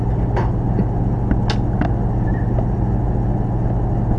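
A steady low hum, with a few faint clicks over it.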